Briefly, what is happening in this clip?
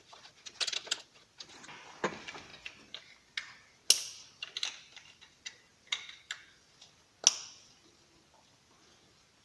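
Gloved hands fitting a plastic distributor cap and spark plug wires: irregular light clicks, taps and rattles of plastic parts.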